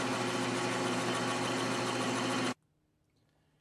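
South Bend metal lathe running steadily on a turning pass over a steel bar, an even mechanical hum with a whine. The sound cuts off suddenly about three-quarters of the way through.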